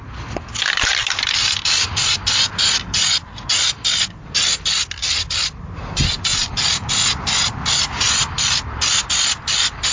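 Aerosol can of hammered-finish spray paint sprayed in quick short bursts, about three a second, with one longer spray about half a second in.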